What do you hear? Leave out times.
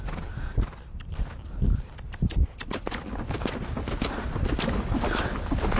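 A horse's hoofbeats on grass turf, an irregular run of thuds over a steady low wind rumble on the microphone.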